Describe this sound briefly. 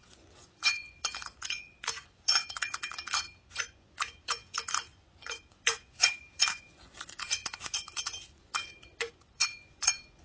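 Wooden toothpicks held in gloved fingers tapping an empty glass beer stein: irregular light clinks, each with a short glassy ring, broken up by quick runs of rapid taps.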